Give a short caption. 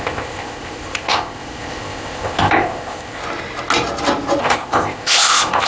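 A few light clicks as wire connectors are worked on the board's terminals.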